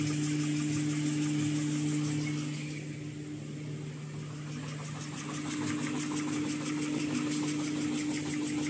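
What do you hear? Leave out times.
Laminated N/Z-fold hand towel paper folding machine running.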